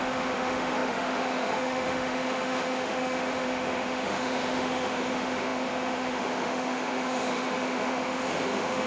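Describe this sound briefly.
Steady mechanical hum.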